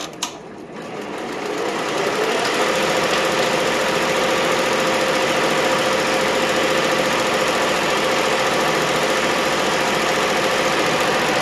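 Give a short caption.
Multi-needle embroidery machine stitching at speed.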